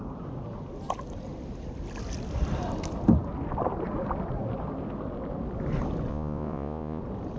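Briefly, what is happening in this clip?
Water sloshing and paddle splashes around a kayak, with a few short sharper splashes or knocks.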